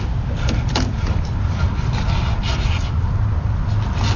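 Fillet knife scraping and cutting along a sheepshead's bones in short, irregular strokes, over a steady low rumble of wind on the microphone.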